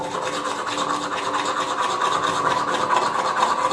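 Manual toothbrush scrubbing teeth: quick, steady back-and-forth brushing strokes.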